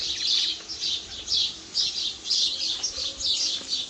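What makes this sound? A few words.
bird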